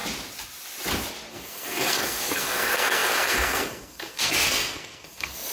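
A heavy cardboard box and the front door knocking and scraping as the box is carried in and set down on a wooden floor, with a rushing scrape in the middle and the loudest sharp knock about four seconds in.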